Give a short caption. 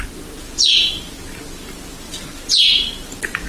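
A bird chirping over and over.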